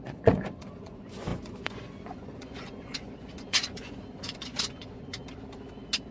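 Car engine idling, heard from inside the cabin, with a series of sharp clicks and knocks from handling inside the car. The loudest knock comes about half a second in.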